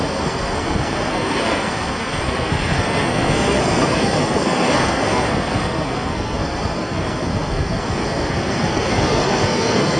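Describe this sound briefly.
Sea surf breaking on a pebbly beach and washing back, swelling and easing with each wave, with wind blowing on the microphone.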